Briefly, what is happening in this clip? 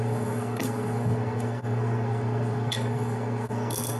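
A steady low hum with a few faint, sharp clicks and clinks scattered through it.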